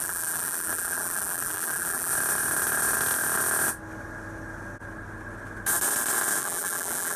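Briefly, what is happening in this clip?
MIG welding arc from an Uptime MIG160 inverter welder running 0.8 mm solid wire under argon/CO2 gas on mild steel.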